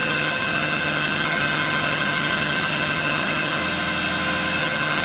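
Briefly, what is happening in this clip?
Rollback tow truck's engine running steadily, with a steady whine over its low drone, as its winch pulls a pickup up the tilted flatbed.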